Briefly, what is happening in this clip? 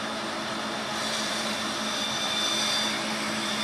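Laguna bandsaw running with a steady motor hum while its blade saws a curve through a thick wooden block.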